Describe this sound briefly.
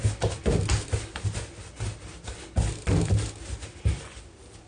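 Hands working brioche dough on a kitchen countertop: a quick run of soft knocks and slaps as the dough is torn into pieces.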